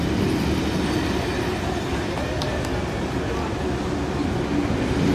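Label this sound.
train carriages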